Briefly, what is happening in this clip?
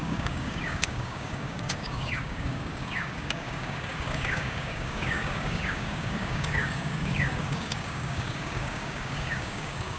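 Scattered clicks and knocks of hands working parts loose on top of a car engine, over a steady low hum.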